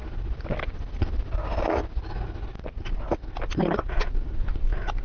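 Slurping spicy meatball soup broth from a metal spoon: two short, loud slurps about two and four seconds in, with light clinks of the spoon against the ceramic bowl.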